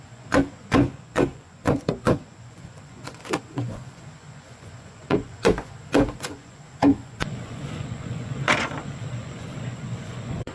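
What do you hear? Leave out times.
Machete chopping into fresh green bamboo poles.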